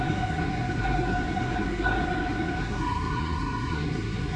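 Turbocharged 5.4-litre V8 of a 2003 Ford F-150 idling on a freshly loaded custom tune. Over it the dash chime beeps three times, once a second, then gives one higher-pitched tone.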